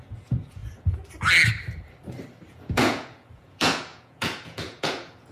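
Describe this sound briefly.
A series of knocks and thumps: a few low thumps, a louder rough burst.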